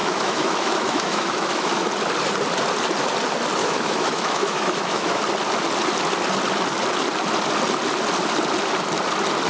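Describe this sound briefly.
Small mountain river rushing over boulders in low cascades: a steady, even rush of water.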